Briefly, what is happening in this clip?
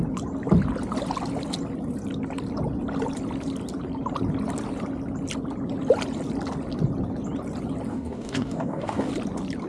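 Kayak paddle strokes: a double-bladed paddle dipping and pulling through calm lake water in a gentle, regular splash, with a few sharp knocks.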